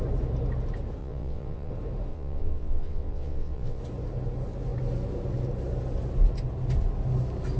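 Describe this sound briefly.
Neoplan Tourliner coach's diesel engine and road noise heard from inside the passenger cabin while it drives: a steady low rumble whose engine note shifts a few times, with occasional knocks and rattles.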